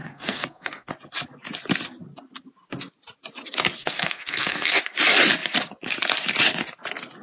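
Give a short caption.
Panini sticker packets being torn open in several rips.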